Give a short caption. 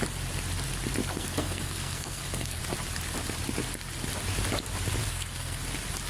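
Steady rain.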